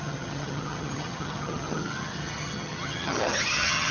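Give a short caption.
Electric motor whine of a Traxxas E-Revo 1/10-scale RC monster truck, rising and falling in pitch as it speeds up and slows.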